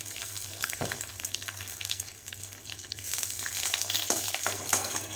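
Curry leaves, dried red chillies and seeds sizzling in hot oil in an aluminium kadai, off the heat, for a tempering. A metal spoon scrapes and clinks against the pan as it stirs them.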